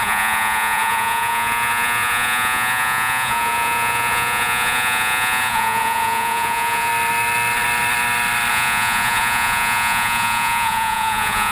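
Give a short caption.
Sport bike engine at high revs, heard from a camera mounted on the bike.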